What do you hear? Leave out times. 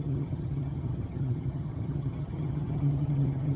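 Water spray from a PDQ LaserWash 360 PLUS touch-free car wash drumming on the car, heard from inside the cabin over a steady low hum.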